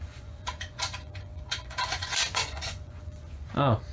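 A series of short, sharp metallic clicks and rattles, densest about two seconds in, with no alarm horn sounding.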